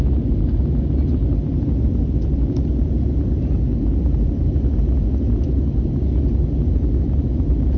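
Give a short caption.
Steady low rumble of engine and airflow noise inside the cabin of an Airbus A321neo airliner climbing after takeoff.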